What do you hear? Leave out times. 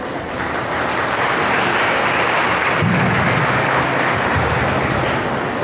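A choir's last sung note ends, and an audience applauds.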